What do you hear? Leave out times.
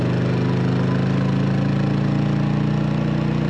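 2024 Harley-Davidson CVO Road Glide ST's Milwaukee-Eight 121 V-twin running loud through a Screaming Eagle exhaust under way.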